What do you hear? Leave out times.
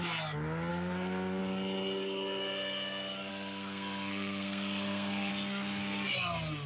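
Mitsubishi TB23 brush cutter's two-stroke engine revved up and down a few times.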